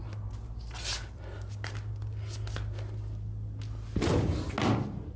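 A person falling backward onto the floor: a heavy thud about four seconds in, then a sharp smack half a second later as the body lands. A short breathy hiss comes about half a second in.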